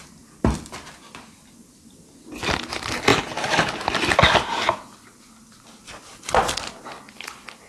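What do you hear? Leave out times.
Unboxing handling noise.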